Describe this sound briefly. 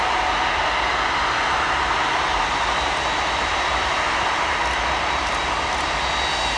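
Antonov An-225 Mriya's six D-18T turbofan engines at taxi power as the aircraft rolls slowly along the runway: a steady jet rumble with a high whine that slowly fades.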